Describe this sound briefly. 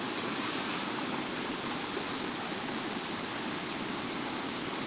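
Flowing water rushing steadily, with a couple of brief clicks.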